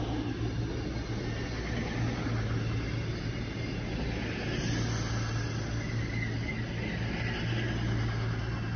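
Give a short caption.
Diesel multiple-unit trains at a station platform.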